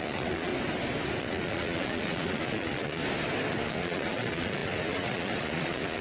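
Heavy rain and strong storm wind, a loud, steady rushing noise. About six seconds in it cuts off abruptly to a quieter hiss.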